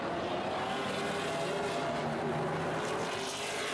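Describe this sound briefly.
A field of vintage modified race cars running at speed on an oval, several engines at once, rising and falling in pitch as the drivers lift and accelerate through the turns.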